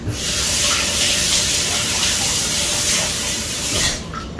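Water tap running into a sink, rinsing the gunked-up impeller housing of a pump; the water stops about four seconds in. A sharp knock follows near the end.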